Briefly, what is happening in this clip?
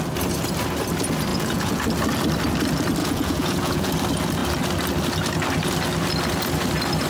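McCloskey J40 jaw crusher running under load as it crushes concrete block and brick rubble. There is a steady heavy diesel drone, with constant clattering and knocking of rubble in the feeder and jaw.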